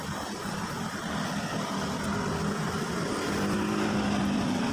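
A motor vehicle engine running, a steady low drone that grows louder about three and a half seconds in.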